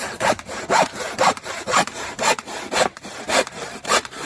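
Stanley handsaw cutting through a thin pine pallet board, a steady run of back-and-forth strokes at about two a second.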